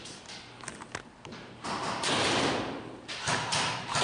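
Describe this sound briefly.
Movement noise from a player carrying the camera.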